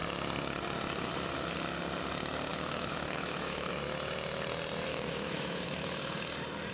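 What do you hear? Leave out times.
Snowmobile engine running steadily.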